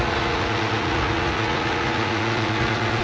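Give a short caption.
Paramotor engine and propeller running steadily at a constant cruise setting in flight, an even drone that holds the same pitch throughout, with wind rumbling on the microphone underneath.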